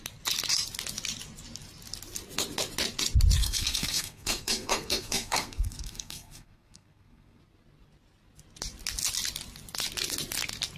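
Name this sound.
plastic wrapper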